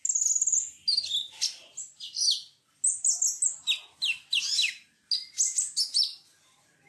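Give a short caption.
Kolibri ninja sunbird singing: fast, high-pitched chirping and twittering phrases, broken by short pauses.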